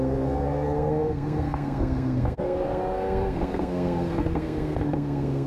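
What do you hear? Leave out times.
Superbike's inline-four engine under way, its revs climbing and dropping again and again as the rider accelerates, changes gear and rolls off the throttle.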